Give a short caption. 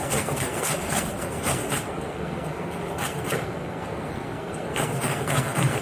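Onion being grated on a handheld metal grater: quick rhythmic rasping strokes, stopping for a few short pauses.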